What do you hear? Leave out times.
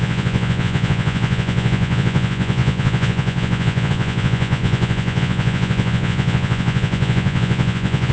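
Two-stroke engine running at speed.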